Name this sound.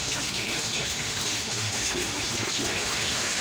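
water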